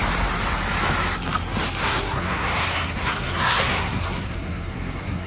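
Gloved hand brushing and scooping dry, powdery snow off a car windshield, a few soft rubbing swishes over a steady low hum from the car's engine idling.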